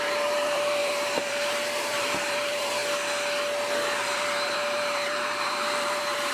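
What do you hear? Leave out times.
Carewin Ace handheld bedding vacuum cleaner running steadily: a constant motor whine over a dense rush of air as it is worked over a quilt.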